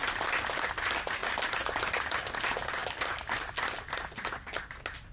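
Audience applauding: many hands clapping, thinning to a few scattered claps and dying away near the end.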